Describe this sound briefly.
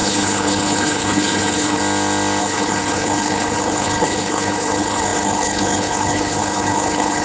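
Steady electrical hum with an airy hiss from a running hot-air rework station's air pump, unchanging throughout.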